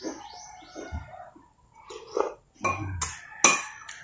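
Close mouth and lip smacks and clicks from eating by hand, with birds chirping in quick repeated descending notes early on. A rooster starts a long crow near the end.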